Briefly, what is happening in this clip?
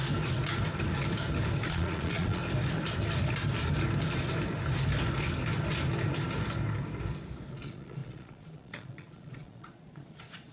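Hand-cranked stainless steel honey extractor spinning a load of honey frames: the crank's gears click rapidly over a steady rumble of the drum.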